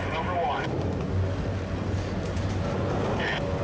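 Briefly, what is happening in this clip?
Freight train of autorack cars rolling past close by: a steady rumble and clatter of wheels on the rails.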